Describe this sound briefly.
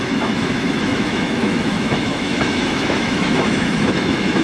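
Heritage passenger carriages rolling past on the track, their wheels clattering over the rails.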